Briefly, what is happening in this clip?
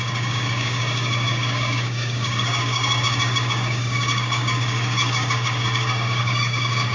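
Bandsaw running with a steady hum while its blade cuts through a wooden blank in two passes.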